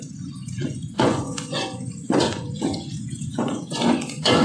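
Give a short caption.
Metal spatula scraping and knocking irregularly against a wok as chilies, galangal and bay leaves are stir-fried in hot oil.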